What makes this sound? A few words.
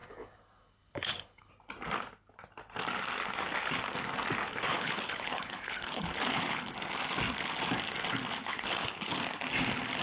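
plastic bag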